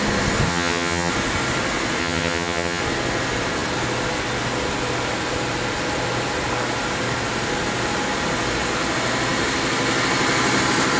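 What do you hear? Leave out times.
Fadal VMC 3016 CNC vertical machining center running under power with its spindle turning.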